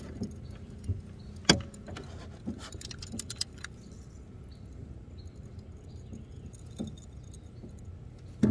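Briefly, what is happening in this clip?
Small metallic clicks and rattles of fishing tackle being handled.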